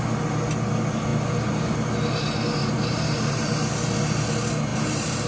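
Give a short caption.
Wood lathe running with a steady motor hum while a turning tool cuts the spinning wooden lid blank.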